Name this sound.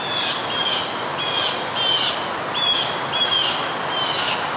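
bird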